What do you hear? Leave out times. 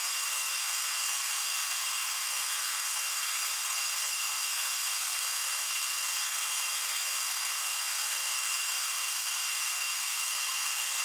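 Belt grinder running, its abrasive belt rough-grinding a stabilized poplar (Raffir) knife handle with a continuous hissing sand.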